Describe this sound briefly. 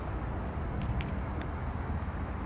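Steady outdoor rumble of road traffic.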